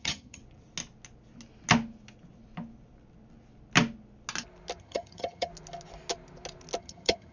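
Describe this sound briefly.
Dust removal sticker dabbed and lifted on a smartphone's glass screen, giving sharp taps and clicks.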